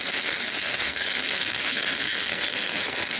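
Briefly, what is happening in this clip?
Arc welding on steel pieces held in a bench vise. Small clicks of the metal being handled in the vise come first.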